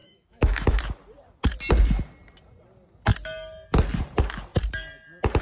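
Gunfire on a range: about nine unevenly spaced shots in six seconds, with a gap of over a second after the second shot. Several shots are followed by a brief metallic ringing.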